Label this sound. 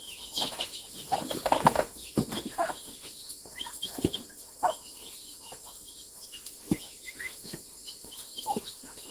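chicken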